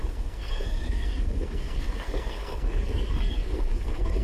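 Wind buffeting the microphone with a steady low rumble, and water slapping against the hull of a plastic sit-on-top fishing kayak.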